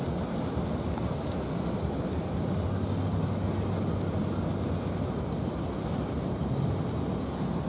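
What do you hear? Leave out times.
Rain pelting a car's roof and windshield over steady tyre and road noise, heard from inside the moving car's cabin.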